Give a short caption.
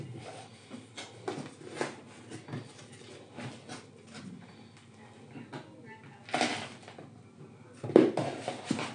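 Black plastic plant pots and a plastic seed tray being handled on a table: scattered light knocks and scrapes of plastic, with soft rustling of potting compost.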